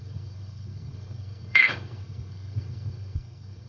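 Steady low hum of an old film soundtrack. A single short clink comes a little before the middle, and a soft thump comes near the end.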